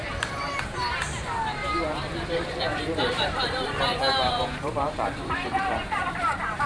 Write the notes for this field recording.
Night Market, Sony PCM D50 + Soundman OKM II